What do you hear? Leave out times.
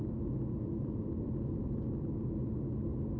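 Steady cabin noise inside a Boeing 737 MAX 8 on descent: the CFM LEAP-1B engines and the airflow past the fuselage make a deep, even drone with a few low hum tones held on top.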